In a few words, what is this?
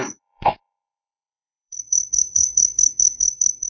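cow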